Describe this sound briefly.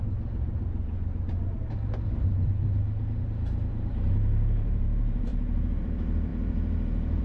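Sailboat's inboard engine running steadily while motoring.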